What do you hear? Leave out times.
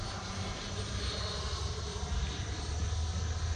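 Whine of an RC jet's 80mm 12-blade electric ducted fan flying overhead.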